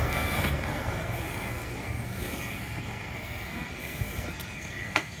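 Low, steady outdoor rumble that slowly fades, with a faint steady high tone over it and a single click near the end.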